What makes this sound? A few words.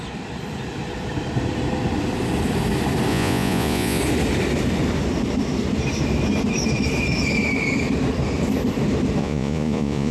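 train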